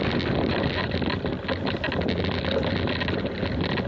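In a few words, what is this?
bicycle riding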